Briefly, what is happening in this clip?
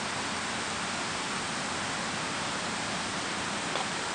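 Steady rushing of flowing water from a stream beside the campsite, even and unbroken, with a few faint clinks of camp utensils.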